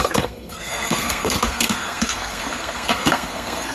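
Beaten eggs poured into hot oil in a frying pan start to sizzle. From about a second in there is a steady frying hiss with scattered small pops, after a few clicks at the start.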